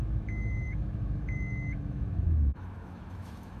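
Honda Pilot V6 idling with a loud exhaust leak from a split exhaust flex pipe, heard from inside the cabin. A high dashboard warning chime beeps twice over it, a second apart. The engine sound stops abruptly about two and a half seconds in, leaving quieter background.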